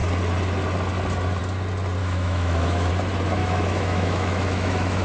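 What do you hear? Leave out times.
Heavy diesel engine of earthmoving machinery running steadily under load, a strong low hum with mechanical noise over it.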